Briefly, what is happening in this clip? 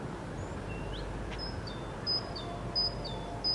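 Outdoor city ambience: a steady low traffic rumble with small birds chirping in short repeated high calls.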